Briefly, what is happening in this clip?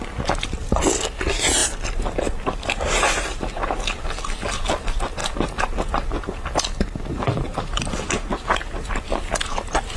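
Close-miked eating sounds: a person biting into and chewing sticky, sauce-glazed rib meat, with many sharp wet mouth clicks and smacks and a few longer, noisier stretches.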